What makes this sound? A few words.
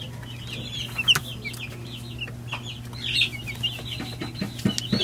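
chick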